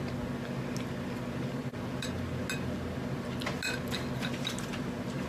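A metal spoon clinking lightly against a ceramic soup bowl several times, with the sharpest clink about three and a half seconds in, over a faint steady hum.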